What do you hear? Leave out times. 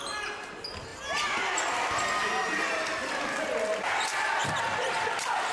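Live basketball game sound in a school gym: a ball bouncing on the hardwood court amid players' and spectators' voices that echo in the hall.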